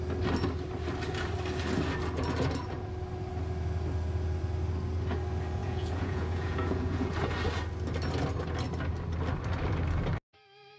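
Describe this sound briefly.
Takeuchi mini excavator's diesel engine running steadily under load, with clicks and scraping as its bucket works gravelly dirt.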